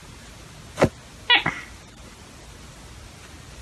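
A short knock, then about half a second later a single brief high-pitched animal call, the loudest sound here.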